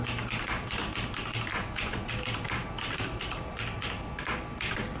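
Computer keyboard keys clicking as a password is typed: an irregular run of faint keystrokes, several a second.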